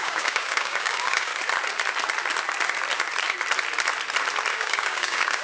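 Theatre audience applauding, steady dense clapping throughout. A held pitched sound comes in near the end.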